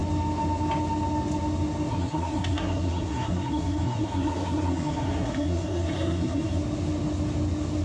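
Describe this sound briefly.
Steady hum of commercial laundry machinery running.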